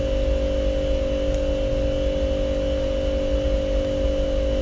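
Steady electrical or appliance hum: several constant tones over a low rumble, unchanging throughout.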